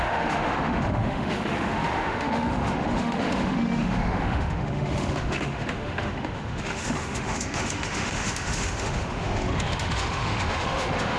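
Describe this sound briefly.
Road traffic.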